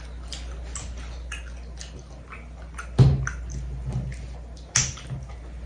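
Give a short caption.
Close-miked chewing, with scattered small clicks from fingers peeling boiled shrimp.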